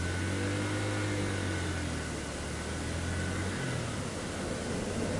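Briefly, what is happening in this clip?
Motor vehicle engines in slow traffic.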